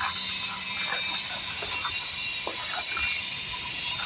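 Steady high-pitched chorus of insects such as cicadas or crickets, a shrill continuous buzz.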